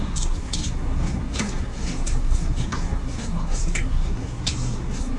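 Wet squelches and smacks of eating by hand: fingers kneading rice with curry on the plates and mouths chewing, a steady scatter of short wet clicks over a low steady hum.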